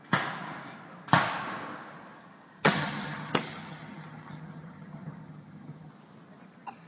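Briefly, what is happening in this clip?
Aerial firework shells bursting in a display.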